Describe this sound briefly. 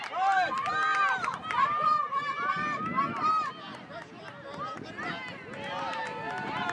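Several girls' high-pitched voices shouting and calling out across an outdoor field, overlapping, with no clear words.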